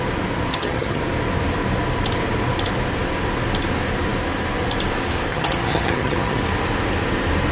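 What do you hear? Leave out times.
Computer mouse and keyboard clicking: about a dozen short clicks at irregular intervals over a faint steady hum.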